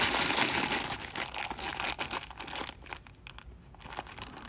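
Plastic bank coin bag crinkling as it is twisted and torn open by hand, with a brief lull about three seconds in.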